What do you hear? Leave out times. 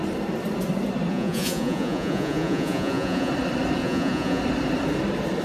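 CNC router's dust-collection system running steadily.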